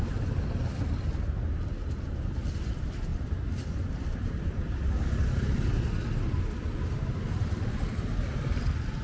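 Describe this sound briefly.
Steady outdoor street ambience: a low rumble of road traffic and motorbikes, with faint voices in the background.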